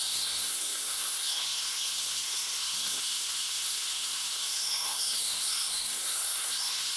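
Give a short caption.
A cordless drill runs in short bursts as it drills small holes into a wooden board.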